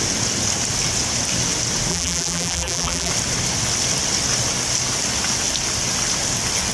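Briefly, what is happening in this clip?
Steady hiss of heavy rain falling.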